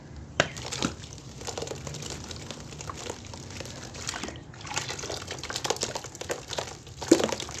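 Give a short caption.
Hands squeezing and crumbling soaked cement and baking soda chunks in a basin of water, which sloshes, splashes and dribbles back as the pieces break up and the hands swish through it. The splashes and crackles come in an uneven run, with no steady rhythm.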